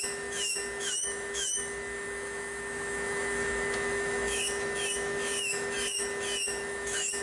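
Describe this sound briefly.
Saeshin electric nail drill running with a steady whine while its bit grinds gel polish off a fingernail.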